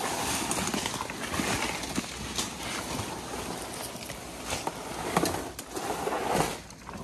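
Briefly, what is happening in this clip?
Footsteps and rustling through leaf litter and brush, with irregular sharp snaps and cracks.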